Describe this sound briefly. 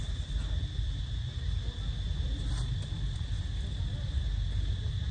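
Steady, unbroken high-pitched drone of insects calling, over a low rumble.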